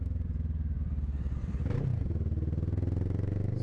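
Motorcycle engine running at low, steady revs as the bike creeps between lanes of stopped freeway traffic, its note swelling briefly a little past halfway.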